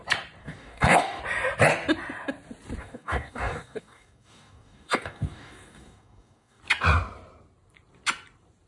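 A 17-year-old dog giving a string of short, sharp barks spaced a second or so apart, the loudest two coming about one and two seconds in: his protest at being kissed.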